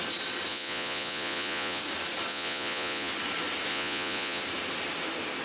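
Double-stack container cars of a BNSF freight train rolling past, a steady noise of steel wheels running on the rails.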